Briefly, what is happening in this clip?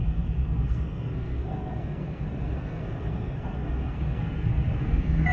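Hyundai Rotem metro train heard from inside the carriage.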